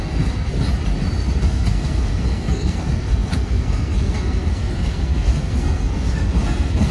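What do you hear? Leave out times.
A train rolling past with a steady, heavy rumble.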